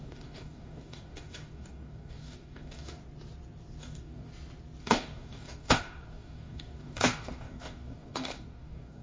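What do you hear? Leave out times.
Irregular sharp clicks and taps from trading cards and their packaging being handled on a table.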